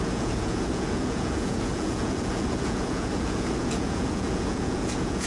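Steady low rumbling machinery noise with a few short clicks in the last two seconds.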